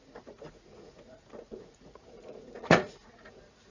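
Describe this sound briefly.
Hands handling and prying at the parts of an old desktop computer's motherboard: scattered sharp clicks and knocks, with rustling and scraping between them.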